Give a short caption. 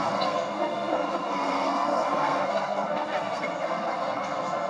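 Diesel engine of a Komatsu D60P crawler bulldozer running steadily under load as it pushes rock and soil with its blade.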